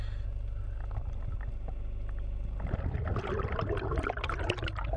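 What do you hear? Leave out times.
Scuba regulator breathing heard underwater.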